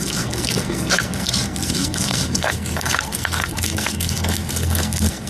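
Stone muller scraping and crushing wet jackfruit seed paste on a flat grinding stone (sil-batta), with sharp clicks of stone on stone around the middle. A low steady hum underneath stops near the end.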